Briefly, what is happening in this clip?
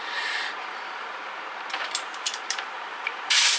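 Compressed-air blow gun blasting dust out of a cordless mini angle grinder's faulty trigger switch: three short hisses of air.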